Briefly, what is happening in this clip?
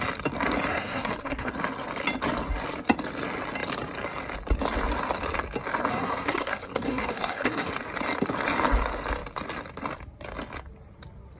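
Whole snails in their shells rattling and clinking against a stainless steel wok as they are stir-fried with a metal spatula, over a hiss of sizzling.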